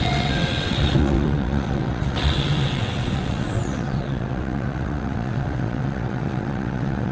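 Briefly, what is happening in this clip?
Stationary JR 313 series electric train heard from inside its cab.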